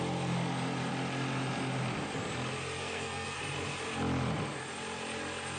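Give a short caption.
Yellow cordless reciprocating saw cutting through a sheet of plywood.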